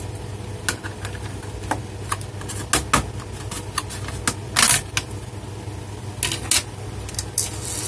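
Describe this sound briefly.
Plastic access covers on a laptop's underside being prised off and lifted out: irregular sharp plastic clicks and knocks.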